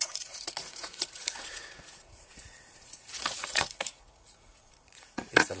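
Rustling and crinkling of a bag being handled, with a few light knocks as a Ouija board is set down on a wooden tabletop.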